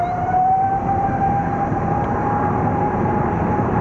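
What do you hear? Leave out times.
Boeing 777's twin turbofan engines spooling up to takeoff thrust.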